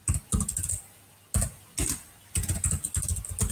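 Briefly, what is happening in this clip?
Computer keyboard typing in four quick runs of keystrokes with short pauses between.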